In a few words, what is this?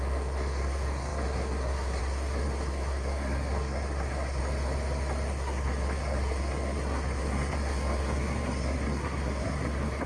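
construction machinery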